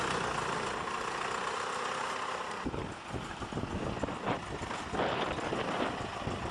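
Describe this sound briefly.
Case 580B backhoe loader's engine running steadily as the loader lifts a scrapped car body.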